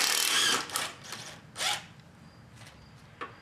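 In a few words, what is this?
power tool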